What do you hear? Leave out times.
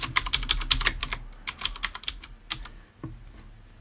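Typing on a computer keyboard.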